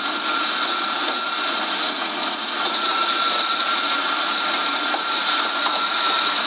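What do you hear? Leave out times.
Stainless-steel poultry bone paste grinder running steadily under load: a continuous motor-and-mill whine with a steady high tone while it grinds bone into paste.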